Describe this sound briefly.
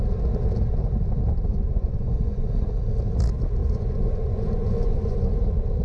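Wind rushing over an action camera's microphone on a bicycle at racing speed: a loud, steady rumble.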